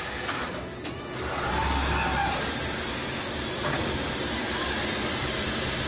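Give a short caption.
CNC woodworking boring machine running with a steady mechanical noise.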